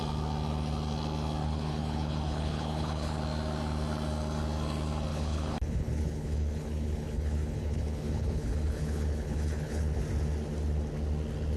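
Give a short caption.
Kolek fishing boat's engine running steadily as the boat motors past.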